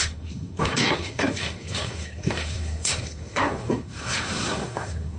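Scattered faint clicks and light knocks of things being handled, the sharpest about two and a half seconds in, over a faint low hum.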